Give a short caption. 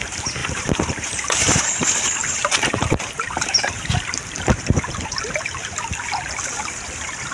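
Shallow rocky stream trickling steadily.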